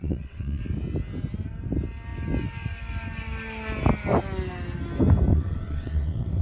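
An RC pattern plane's Super Tigre G90 two-stroke glow engine with a tuned pipe, running at flying speed. Its note drops in pitch as the plane passes overhead about halfway through, over a rumble of wind on the microphone.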